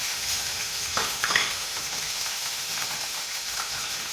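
Hot oil sizzling steadily in a nonstick frying pan as chopped capsicum (green bell pepper) pieces are dropped in, with a couple of soft knocks about one and a half seconds in.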